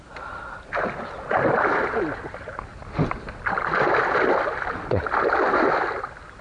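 Small boat being pulled by hand through a narrow, brush-choked swamp channel: irregular bursts of leaves and branches rustling and water sloshing, with a few short knocks, dying down near the end.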